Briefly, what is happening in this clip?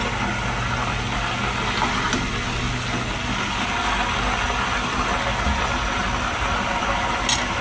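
Hot oil sizzling steadily in a wok as half-fried mutton koftas are lifted out with a slotted skimmer, over a steady low hum.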